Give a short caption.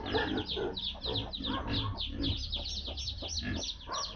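Newly hatched chicks peeping without pause.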